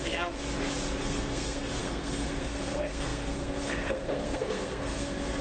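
Scratchy rubbing noise over a steady hum.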